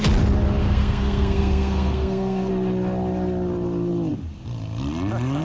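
A side-by-side off-road vehicle's engine with a heavy low rumble at first, then a steady, slowly sinking pitch. It drops off about four seconds in, then revs up and down repeatedly.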